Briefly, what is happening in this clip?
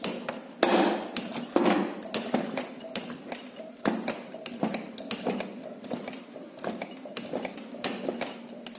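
Hand-pumped hydraulic puller pressing a ball bearing off a motorcycle crankshaft: irregular metallic clicks and knocks from the pump strokes and the loaded tooling.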